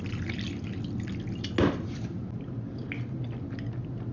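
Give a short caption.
Canned cocktail poured from an aluminium can over ice into a glass: faint, uneven trickling and splashing of liquid on ice.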